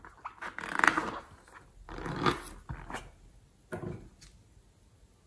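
A slime-filled rubber balloon being handled, its skin rubbing against the fingers in three short bouts, the loudest about half a second in.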